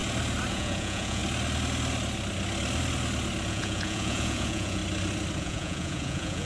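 Volkswagen Amarok pickup's engine running steadily at low revs as the truck crawls over a steel seesaw ramp.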